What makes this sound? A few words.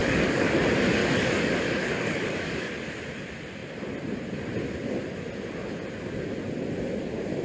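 wind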